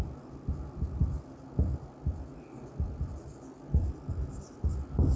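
Marker writing on a whiteboard: a string of irregular, dull, low taps and strokes as words are written.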